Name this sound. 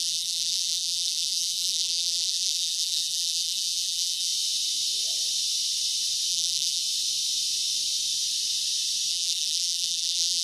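insects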